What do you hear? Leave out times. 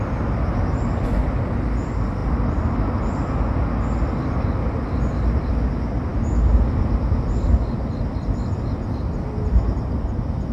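Steady background noise with a low rumble and a few soft thumps, overlaid by faint trains of high, rapidly repeated chirps.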